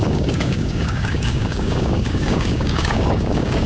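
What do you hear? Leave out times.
Mountain bike riding along a dirt trail covered in dry leaves: the tyres rolling and crackling over leaves and dirt and the bike rattling, with steady wind noise on the microphone.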